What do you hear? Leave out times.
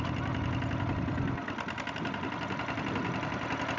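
Kubota ZT140 single-cylinder diesel engine of a two-wheel walking tractor chugging steadily.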